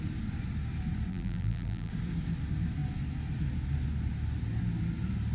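Low, steady engine rumble of a canal tour boat passing close by, growing slightly stronger about halfway through.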